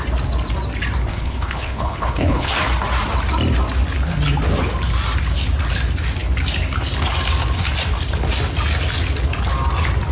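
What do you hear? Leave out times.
Young wild boar pigs calling, with short noisy bursts several times over a steady low background hum, while they feed on chopped banana-tree stems.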